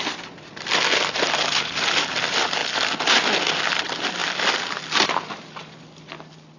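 Rustling and crinkling as handfuls of leaves are pulled off a small tree and crushed into a bag, with a couple of sharp snaps among them. It fades away in the last couple of seconds.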